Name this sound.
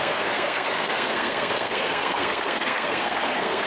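stream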